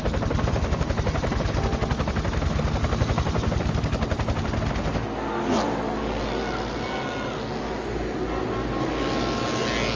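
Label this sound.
helicopter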